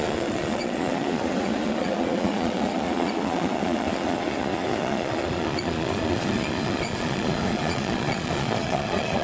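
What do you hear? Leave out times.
Colas Rail Class 66 diesel freight locomotive, with its EMD two-stroke V12, passing close by and hauling a long train of engineers' wagons. The wagons' wheels clatter over the rail joints. The sound stays loud for most of the time.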